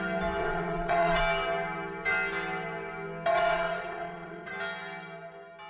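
Church bells ringing, a fresh strike about every second, each ringing on under the next, dying away near the end.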